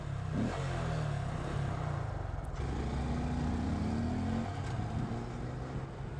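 2018 Honda Grom's 125 cc single-cylinder engine coming up suddenly to a steady, loud run as the bike pulls away, its note rising a little in the middle.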